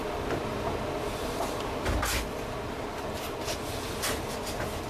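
Light clicks and knocks of hands handling parts inside the opened metal chassis of a welding inverter, with one louder knock and thud about two seconds in.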